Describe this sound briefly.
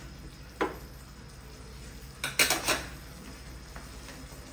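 A utensil clinking against a cooking pan as the tuna pasta sauce is stirred.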